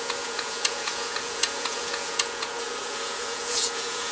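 Robust wood lathe running with a steady hum while a paintbrush lays finish onto the spinning board. A regular light tick sounds a little more than once a second and stops about two-thirds of the way through, and a short brushing hiss follows near the end.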